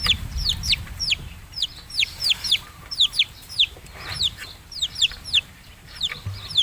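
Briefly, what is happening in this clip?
Chickens clucking, with fast runs of short, high, falling chirps. Scattered sharp clicks and taps come from hands working rubber bands and string on a plastic water jug.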